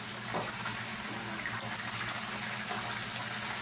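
Hot cooking oil sizzling steadily around flour-battered snapping turtle pieces frying in a skillet, a high, even hiss. One sharp click about two seconds in.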